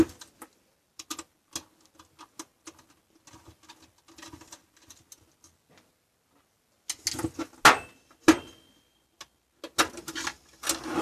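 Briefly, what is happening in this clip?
Sheet-metal case of an ATX PC power supply being unscrewed and opened by hand: many sharp clicks and metallic clinks from the screwdriver, screws and case, with longer spells of rattling and scraping as the cover is worked loose and taken off.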